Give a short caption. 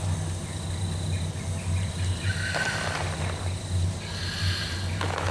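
Eerie sound-design ambience.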